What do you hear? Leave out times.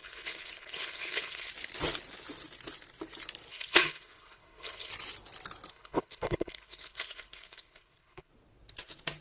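Clear plastic packaging bags holding bolts and mount parts crinkling and rustling as they are handled in a cardboard box.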